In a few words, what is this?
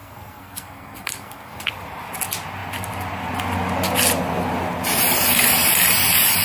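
spray can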